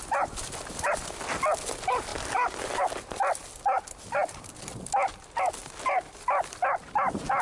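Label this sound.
beagle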